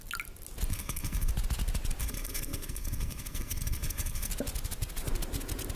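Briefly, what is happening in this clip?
Close-miked clicks and pops that imitate dripping water.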